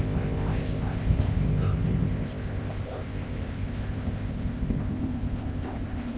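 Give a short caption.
Alexander Dennis Enviro400MMC bus heard from inside the passenger saloon.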